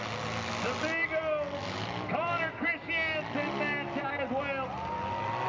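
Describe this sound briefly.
Demolition derby car engines running as the cars drive into a dirt arena, a steady low rumble under a voice.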